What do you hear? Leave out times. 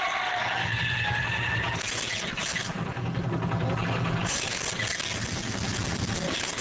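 Stunt vehicle in a staged action run.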